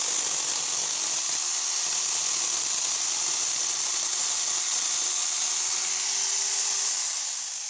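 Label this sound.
angle grinder chainsaw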